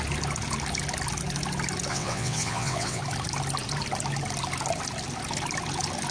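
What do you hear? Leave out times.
Aquarium water trickling and bubbling, over a low hum.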